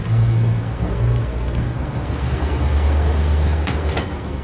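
Steady low machine hum that drops to a lower pitch about one and a half seconds in, with two sharp metal clicks about four seconds in as the compressor's clutch pulley is handled.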